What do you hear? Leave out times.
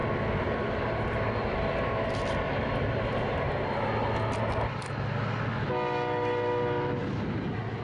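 Loaded grain train rolling past with a steady rumble of wheels on rail and a few sharp metallic clanks.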